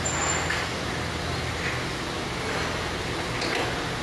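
Workshop background with a steady low hum, a faint tap about a second in, and two sharp clicks close together near the end.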